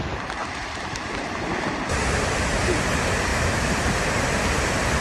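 Steady rushing roar of the Gullfoss waterfall, starting abruptly with a cut about one and a half seconds in. Before it there is a quieter stretch of outdoor noise with a few faint clicks.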